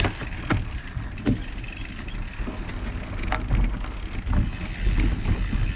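Mountain bike rolling fast down a dirt singletrack: a continuous low rumble of tyres over the ground, with scattered clicks and knocks as the bike rattles over bumps.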